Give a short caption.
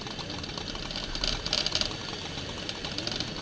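Small two-stroke moped engines idling close by in a queue: a steady, fast rattle.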